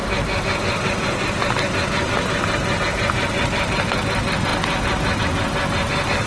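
The 2015 Kia Ceed's 1.4-litre inline-four petrol engine idling steadily, with a few light clicks.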